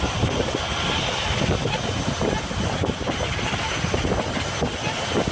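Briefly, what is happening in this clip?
Steady low rumble of an airliner heard from inside the cabin, with frequent short bumps and a faint steady whine.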